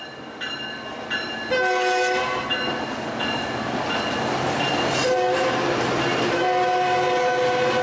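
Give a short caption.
A train horn sounds several chord blasts.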